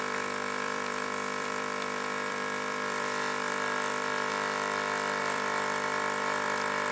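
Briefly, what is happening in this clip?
An illy capsule espresso machine's vibration pump humming steadily while a shot brews, a steady buzzing tone with many overtones. It cuts off abruptly as the shot ends.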